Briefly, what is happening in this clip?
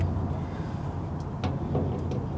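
A steady low rumble throughout.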